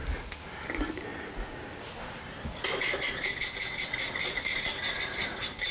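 A small jar of dried garlic crumbles shaken over a wok, rattling fast and evenly at about seven shakes a second, starting about halfway through.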